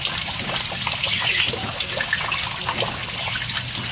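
Light rain still coming down: a steady hiss of falling rain with many small, scattered drips.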